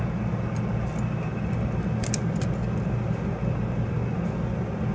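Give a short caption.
Steady low rumble of running machinery, with a few faint metallic clicks of a wrench backing off the lock nuts on the brake's manual release.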